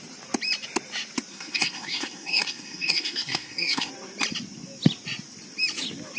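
A small hand tool knocking and scraping into dry sandy soil as a small hole is dug, a series of short sharp clicks and thuds with the strongest about five seconds in. Repeated short high chirps run behind it.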